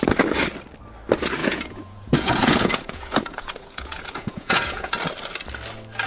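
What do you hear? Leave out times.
A steel shovel scraping and clinking on a corrugated metal sheet as compost is slid back onto a wire-mesh sieve, in repeated, irregular strokes.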